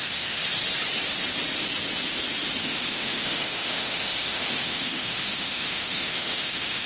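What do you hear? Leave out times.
Oxy-acetylene powder flame-spray torch burning steadily while spraying metal powder: a loud, even, high hiss of the flame and gas jet that never stops or changes.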